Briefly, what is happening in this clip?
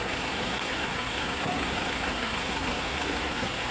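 Diesel engine of a truck idling steadily at a closed level crossing.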